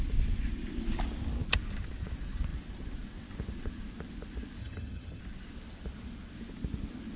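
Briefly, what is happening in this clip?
Wind buffeting the microphone as a low, uneven rumble.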